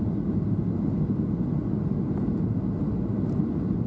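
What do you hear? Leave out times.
Steady cabin roar of a Boeing 737-700 on its approach descent, heard from a seat over the wing: CFM56-7B engine and airflow noise, heaviest in the low range, with a faint high steady whine.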